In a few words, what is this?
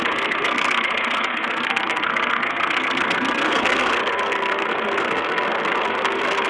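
tractor engine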